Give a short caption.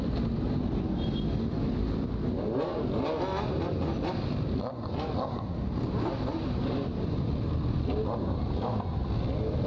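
A crowd of motorcycle engines idling and revving as the pack pulls away at walking pace, with the nearest being a Yamaha XJ6's inline-four. The engine notes rise and fall throughout.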